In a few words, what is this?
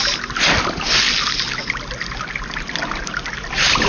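creek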